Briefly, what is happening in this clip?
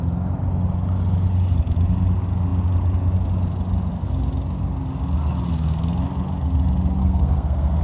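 A car's engine and road noise heard from inside the moving car: a steady low drone that shifts a little in pitch.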